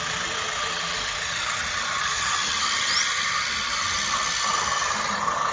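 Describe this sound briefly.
Engine-sound module of an RC model Massey Ferguson 185 tractor playing a steady tractor engine sound while the model pushes soil with its front blade.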